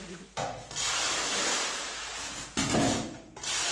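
A hoe scraping and dragging through a pile of stone chips on a concrete floor, mixing the aggregate for concrete paver tiles by hand. Repeated long, gritty scraping strokes, with a heavier knock about three seconds in as the blade strikes the floor.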